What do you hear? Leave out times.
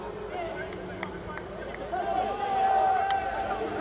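Several men shouting across a football pitch.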